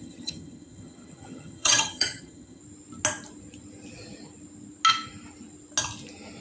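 Metal spoon clinking against a ceramic bowl and a glass dish while spooning out mango chunks: five sharp clinks at uneven intervals, the loudest about four and a half seconds in.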